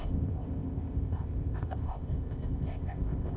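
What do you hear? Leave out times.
Steady low rumble of road and engine noise heard from inside a moving car's cabin.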